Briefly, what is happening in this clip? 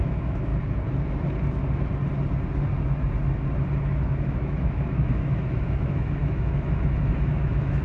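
Steady road and engine noise inside a car cruising at about 55 mph.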